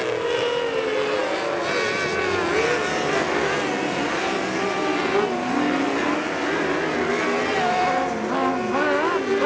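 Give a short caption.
A pack of micro mini sprint cars racing, several small engines running at once and overlapping, each rising and falling in pitch as the cars accelerate and back off around the track.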